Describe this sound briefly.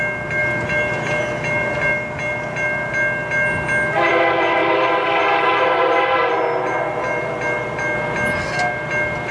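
Air horn of an approaching CN EMD SD75I freight locomotive sounding the grade-crossing pattern.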